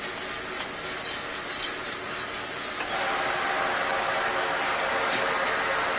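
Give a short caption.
Metal lathe with a three-jaw chuck: a couple of sharp metal clicks while the flange blank is clamped over a steady machine hum.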